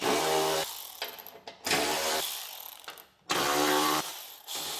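Milwaukee cordless electric ratchet with a 3/8 socket running in three short bursts of motor whine, backing out the bolts that hold a lawn tractor mower deck's pulley cover.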